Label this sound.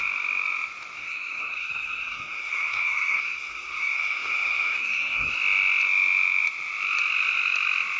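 frog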